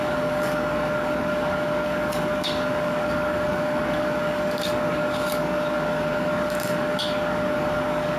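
Carving knife taking short shaving cuts in a wooden block: a handful of brief, sharp scrapes spaced a second or so apart, over a steady background hum.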